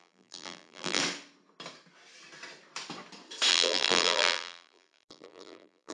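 A cooking pan crashing off a kitchen worktop onto the floor: a string of clattering knocks, loudest for about a second some three and a half seconds in, then a few smaller knocks.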